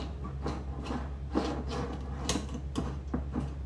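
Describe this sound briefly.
Scattered light clicks and taps of a measuring spoon against a glass jar and cup as instant yeast is spooned out.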